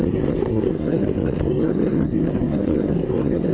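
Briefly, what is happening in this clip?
Motorcycle riding at road speed: a steady rush of wind over the camera microphone with the bike's engine running underneath.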